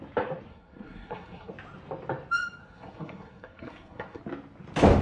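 Light clatter and knocks of household objects being handled and tidied away, with a brief high squeak about halfway. A loud thump near the end is the loudest sound.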